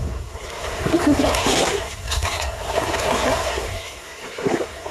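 Small waves of lake water lapping gently at a sandy, rocky shore, faint and irregular.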